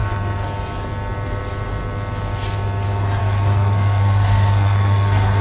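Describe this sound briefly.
Corded electric hair clippers buzzing steadily as they trim the sides and neck.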